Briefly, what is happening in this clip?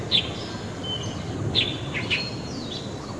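Forest ambience: scattered short bird chirps over a faint steady hiss.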